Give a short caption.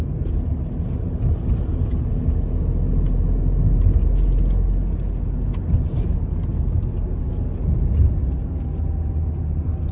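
Car driving through city streets.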